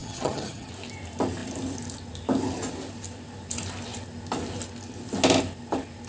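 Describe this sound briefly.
Wooden spatula stirring thick, creamy paneer butter masala gravy in a non-stick frying pan.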